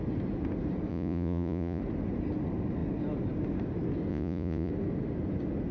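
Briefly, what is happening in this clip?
Steady drone of a passenger aircraft's cabin in flight, engine and airflow noise heard from a seat by the window, even and unbroken.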